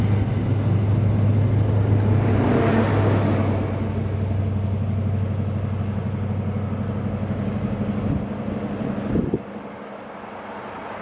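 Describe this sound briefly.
Great Western Railway 'Castle' HST with Class 43 power cars, their MTU diesel engines running with wheel-on-rail noise as the train moves through the station and pulls away.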